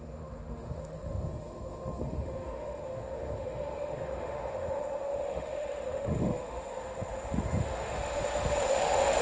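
A train approaching on the main line, growing steadily louder, with a steady hum that builds towards the end as it nears.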